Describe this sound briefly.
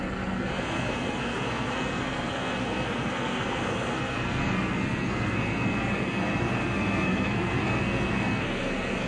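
Bus engine running, heard from inside the passenger cabin as a steady rumble and noise.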